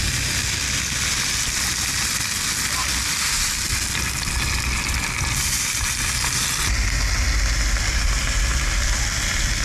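Sesame-crusted ahi tuna steaks sizzling as they sear in a very hot cast iron skillet. It is a steady frying hiss that shifts abruptly in level a few times.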